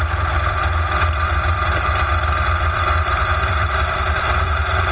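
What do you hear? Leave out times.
Supermodified race car's big-block Chevrolet V8 running at speed around an oval, heard on board from the open cockpit.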